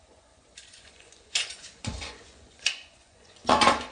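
Parts of a Korky replacement toilet flush handle and trip lever being handled: a few sharp clicks and light knocks of hard metal and plastic pieces, with the loudest clattering knock near the end.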